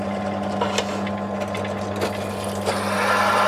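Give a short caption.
Bench drill press running with a steady motor hum while a 5.7 mm twist drill cuts through a metal block.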